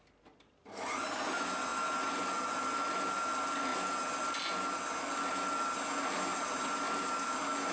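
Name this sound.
stand mixer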